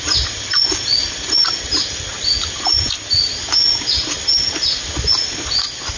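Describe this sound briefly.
Close-up chewing of crunchy vegetable salad, with many sharp wet mouth clicks and smacks.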